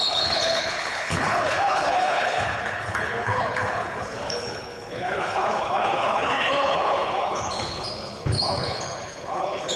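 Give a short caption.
Indoor basketball game sounds echoing through a large hall: the ball bouncing on the hardwood court amid players' voices calling out on the floor.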